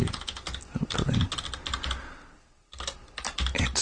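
Typing on a computer keyboard: a run of quick key clicks, a short pause a little past halfway, then a few more keystrokes.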